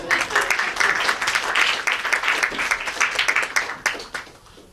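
Audience applauding, dense clapping that thins out and stops about four and a half seconds in.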